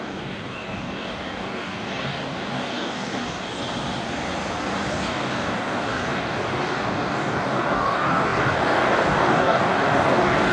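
EH200 electric freight locomotive approaching along a viaduct, its running noise growing steadily louder as it nears, with a short rising whine about seven and a half seconds in. The locomotive is using its dynamic brake to bring the freight train to a stop.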